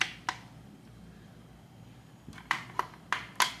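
Fingertip presses on the plastic buttons of a Verdant wall thermostat: two clicks, a pause of about two seconds, then a run of about six quicker clicks. The thermostat does not respond to the presses.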